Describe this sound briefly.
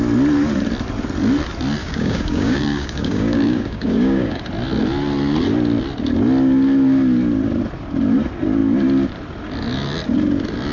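Off-road dirt bike engine revving up and down as the throttle opens and closes along the trail, rising and falling in pitch again and again with short drops between.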